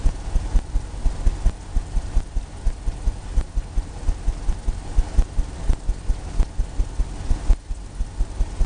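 Paintbrush working oil paint on a stretched canvas on an easel: a fast, uneven run of low thumps, several a second, as the brush strikes and drags across the drum-like canvas.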